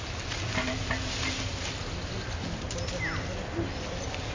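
Dry rice straw rustling and crackling as it is gathered up and lifted into a bundle. A bird gives a short falling call at the start and again about three and a half seconds in.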